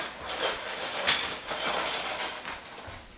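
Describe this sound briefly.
Small cardboard LEGO set box being opened and shaken out.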